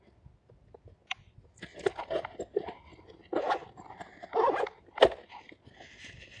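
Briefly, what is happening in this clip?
Camera microphone rubbing and brushing against hoodie fabric.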